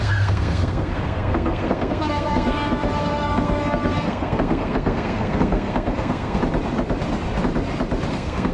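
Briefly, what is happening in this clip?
Diesel passenger train passing close at speed.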